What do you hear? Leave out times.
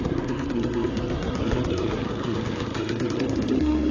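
Dirt bike engine running at low speed over rough ground.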